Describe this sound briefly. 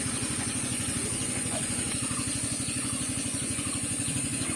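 A small engine running steadily at idle, with a fast, even putter.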